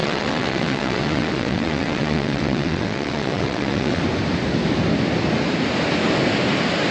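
Gulf of Mexico surf breaking and washing up on a sandy beach: a steady rush of waves.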